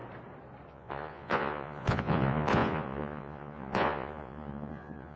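Gunshots echoing over a city: about five sharp, irregularly spaced cracks with fainter pops between them, each followed by a long rolling echo.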